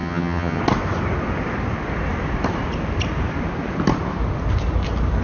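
Tennis rally: sharp pocks of rackets striking the ball, the two loudest about half a second in and about three and a half seconds in, with fainter pocks of the far player's shots and ball bounces on the hard court between them. A steady hum of distant traffic lies underneath.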